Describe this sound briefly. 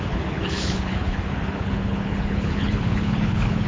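Diesel-electric locomotive engine drone from an approaching train, a steady low hum that slowly grows louder.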